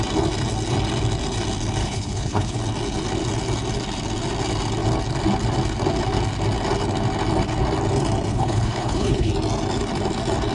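Brazing torch flame burning with a steady hiss as the copper capillary tube is brazed to the evaporator coil.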